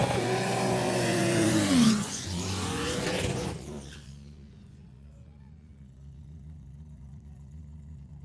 Soundscapes > Other
Wildcards Drag Race AUDIX D6, DPA 4055 Kick-Drum Microphone and Audix TM1 (Measurement Microphone) Portable audio recorder: Sound Devices MixPre-6 II Wildcards Drag Race, which took place on August 17, 2025, in Estonia, on the grounds of the former military airfield in Klitsi. I carried out several tests with different microphones and various setups. This particular clip was made using one specific configuration. Three microphones were used here, and in post-production three different pairs’ runs were combined into a single clip.